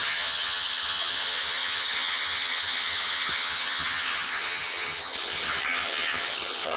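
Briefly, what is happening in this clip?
Meat and onions sizzling steadily in a discada, a plow-disc cooker, over a propane burner.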